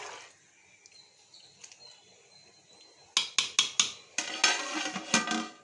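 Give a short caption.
A metal ladle stirring rice through boiling masala in a large metal pot, first softly.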